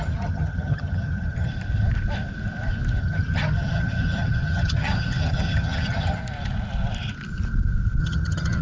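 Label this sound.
wind noise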